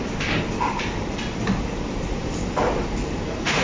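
Steady workshop machinery hum with a few short hissing bursts, the loudest near the end.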